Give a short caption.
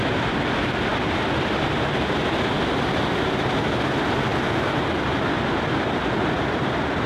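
Breaking ocean surf: a steady, unbroken rushing noise with no separate events.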